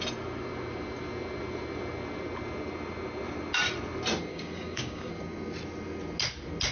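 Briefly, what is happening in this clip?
A steady hum with a few scattered metal clinks.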